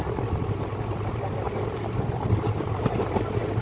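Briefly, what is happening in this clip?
Indian Railways express train coach running along the track, heard from an open doorway: a steady rumble of wheels on rails.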